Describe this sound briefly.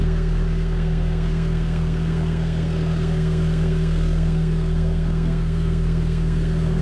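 Motorized bangka's engine running at a steady, unchanging speed, a low hum with an even hiss of water and wind above it.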